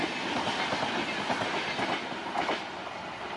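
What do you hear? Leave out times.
Passenger coaches of an express train rolling past on the track.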